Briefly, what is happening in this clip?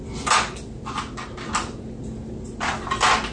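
Small plastic toy parts clicking and knocking against each other: a few light, scattered knocks.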